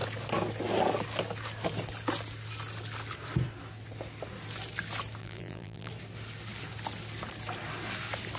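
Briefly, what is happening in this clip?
Hands crushing and squeezing wet, gritty sand chunks in water in a plastic tub: crackly crunching and squelching.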